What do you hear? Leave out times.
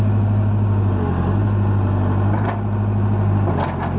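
JCB 214E backhoe's Perkins 1000-series diesel engine running steadily.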